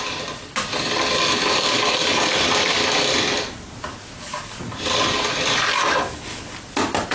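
Hand-cranked roller pasta machine turning, faint gear clicking and rattling as a sheet of noodle dough is rolled through, in two spells. Near the end, a run of soft pats as a cloth pouch of cornstarch is dabbed onto the dough sheet.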